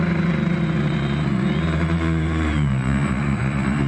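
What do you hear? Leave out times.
Quadcopter's electric motors and propellers buzzing in flight, heard on board the craft, the pitch rising and falling again and again as the throttle changes, with a steady high whine above.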